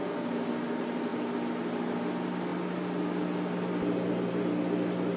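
Steady drone of a sludge-dewatering centrifuge running in its machine room, a low hum with a thin high whine over it. It sets in abruptly and holds level throughout.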